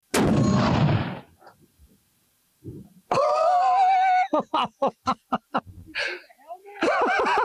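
.50 BMG rifle firing a single shot about half a second in, the blast dying away over about a second. About three seconds later a man's voice rises into laughter.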